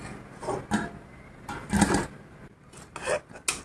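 A few soft, separate clinks and scrapes of a metal ladle against an aluminium kadhai and bowl as boiled soya chunks are scooped out of their cooking water.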